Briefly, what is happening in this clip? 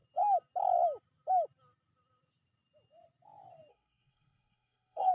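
Spotted dove (tekukur) cooing.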